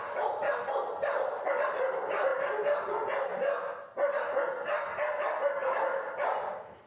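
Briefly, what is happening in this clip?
Several shelter dogs barking over one another almost without a break, in a kennel ward with concrete floors and block walls.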